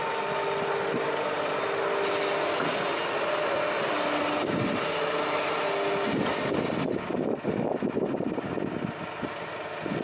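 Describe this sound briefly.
Doosan DX225LCA excavator's diesel engine running steadily under hydraulic load, its pitch shifting as the arm works.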